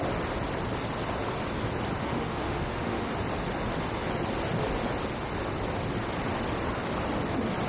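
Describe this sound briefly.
Steady rush of water tumbling over a weir into the pool below.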